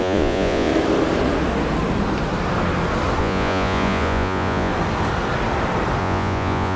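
Street traffic noise: a steady rush of cars and motor vehicles on a town road, broken by a split-second gap just after the start.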